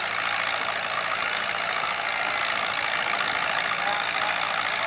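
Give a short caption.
Antique farm tractor engine running steadily under load as it pulls a weight-transfer sled.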